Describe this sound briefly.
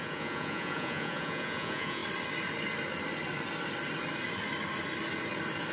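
Handheld butane canister torch burning with a steady hiss as it heats the copper pipe joints at a refrigerator compressor for brazing.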